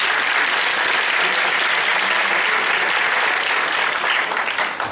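Audience applauding, a dense, loud clatter of many hands that starts suddenly and thins out near the end.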